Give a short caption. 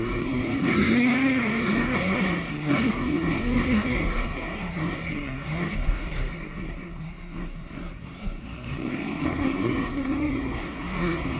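Motocross bike engine heard from on board, revving up and falling back again and again with throttle and gear changes. There is one sharp knock late on.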